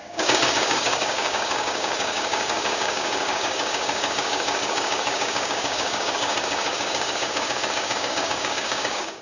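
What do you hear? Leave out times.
Singer Heavy Duty home sewing machine running at a steady speed, stitching through thick 8 oz (3 mm) cow shoulder leather.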